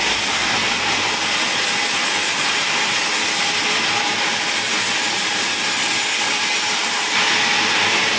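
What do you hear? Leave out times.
A sawmill's log band saw running steadily, a loud hissing machine noise.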